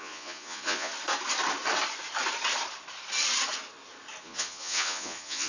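Rustling and light tapping as paper, cardboard and plastic-wrapped parts are handled. There are scattered small clicks, and a louder crisp rustle about three and a half seconds in.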